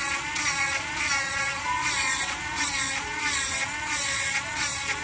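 Dremel 8050 cordless rotary tool running at speed, grinding a piece of wood. Its high whine dips in pitch and recovers about twice a second as the bit bites into the wood and eases off.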